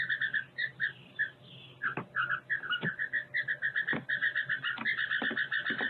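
Blue jays calling: short, clear notes, scattered at first, then quickening into a fast run of about five or six a second through the second half. A few sharp knocks fall among the calls.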